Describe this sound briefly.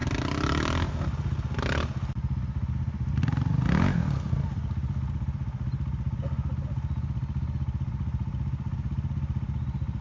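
Trials motorcycle engine running at low revs while climbing over rocks. Around it come a few short, sharp knocks and clatters of the bike striking the rocks.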